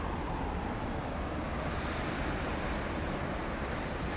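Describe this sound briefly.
Steady city street ambience: an even wash of road traffic noise with a low rumble.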